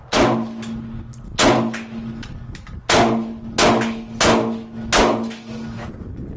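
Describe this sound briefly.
AK-74 rifle firing 5.45×39 mm rounds semi-automatically.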